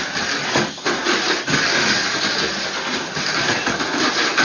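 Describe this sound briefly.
Two Tamiya Mini 4WD cars racing on a plastic track: small electric motors whirring at high speed, with wheels and rollers clattering along the track walls.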